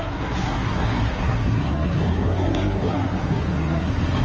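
A car driving past on the street, its engine note rising and then falling midway, over a steady low rumble of traffic.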